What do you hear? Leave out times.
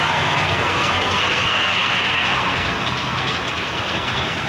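Diesel-electric locomotive GEK 4038 running steadily.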